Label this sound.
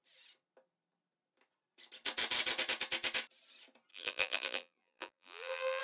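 power tools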